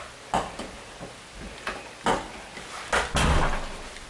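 Interior door being handled and shut: a few light knocks and clicks, then a louder thud with a short rushing tail a little past three seconds in.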